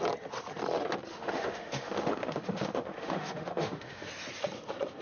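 Plastic door trim panel of a 2004 Jeep Grand Cherokee knocking and clicking against the door frame as it is pushed and worked into place, a run of irregular knocks.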